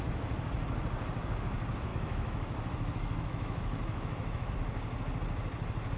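Steady engine rumble with a continuous hiss of noise, holding level throughout.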